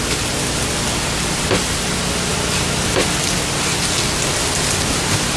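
Steady hiss with a faint low hum, the noise floor of an old VHS recording, broken by two short clicks about one and a half and two and a half seconds in.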